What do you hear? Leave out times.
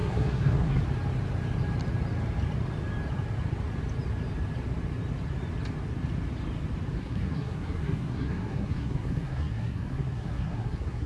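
Road traffic passing close by.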